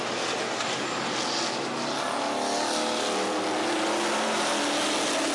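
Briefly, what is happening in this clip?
A pack of dirt-track modified race cars running around the oval, their engines making a loud, steady, overlapping drone.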